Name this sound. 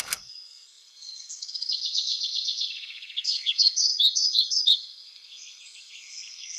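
bird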